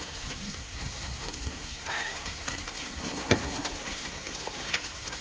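Beetal goats feeding at a trough: scattered light clicks and rustles of their muzzles working in the feed. A couple of faint calls sound in the background, about two and three and a half seconds in.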